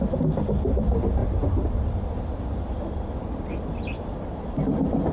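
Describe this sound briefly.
Fox squirrel handling acorns on a wooden deck.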